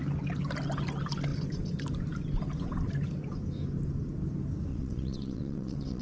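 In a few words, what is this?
water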